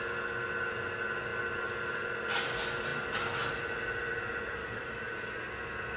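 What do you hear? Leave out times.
Stokes Model 21 single-arm mixer running empty.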